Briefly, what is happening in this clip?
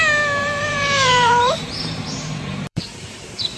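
A black-and-white cat meowing.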